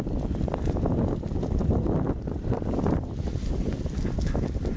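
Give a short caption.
Wind buffeting the microphone of a camera riding on a moving bicycle: a steady low rumble with rapid, gusty flutter.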